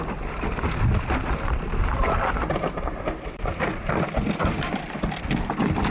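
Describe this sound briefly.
Electric mountain bike riding over a rough dirt track: tyres crunching and the bike rattling and knocking over bumps.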